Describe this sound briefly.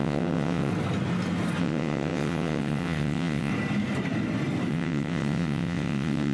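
A train running past.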